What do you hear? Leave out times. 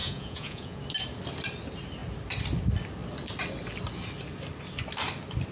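Metal spoons clinking and scraping against ceramic bowls while eating, a string of irregular sharp clinks.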